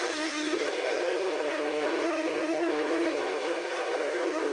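Whistle of the C57 steam locomotive blowing one long, steady blast. It has a full chord-like tone over a rushing hiss and starts right at the beginning.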